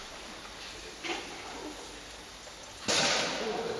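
A single sharp smack about three seconds in, ringing on in a large hall, over the low murmur of a seated crowd.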